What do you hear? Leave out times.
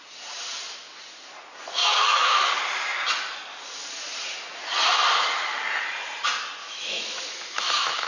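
Forceful, hissing karate breathing of the Tensho kata.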